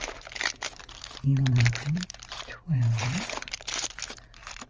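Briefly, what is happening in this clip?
Glossy plastic candy wrappers crinkling continuously as hands sift through and slide individually wrapped miniature chocolates (peanut butter cups and candy bars) off a pile.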